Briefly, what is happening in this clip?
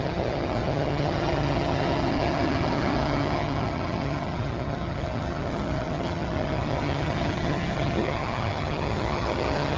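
Heavy truck-trial competition trucks' engines working hard on a steep, rough course, the engine note rising and falling in several takes.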